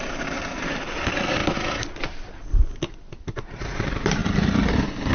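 A utility knife with a fresh blade slicing through packing tape and cardboard along a box seam: a scratchy cutting noise with small clicks. It pauses about two seconds in and starts again about a second later.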